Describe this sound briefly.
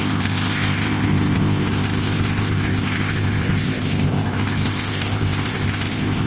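Propeller-driven WWII fighters' V12 piston engines running steadily at low power while taxiing in to park.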